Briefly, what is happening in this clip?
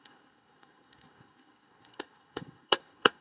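A large knife chopping raw chicken on a wooden log: sharp, irregular knocks as the blade cuts through into the wood, coming in small clusters.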